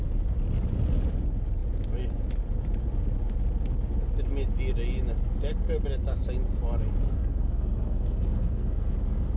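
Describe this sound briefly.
Steady in-cab drone of engine and tyre noise from a Mercedes-Benz Sprinter van cruising on an asphalt highway.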